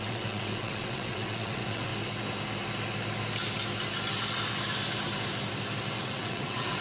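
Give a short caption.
A Craftsman combination belt and disc sander runs with a steady motor hum. Several times a wooden honeycomb shelf frame is pressed onto the moving belt, adding a louder rasping hiss with each pass as the corners are rounded and the nail heads are sanded flush.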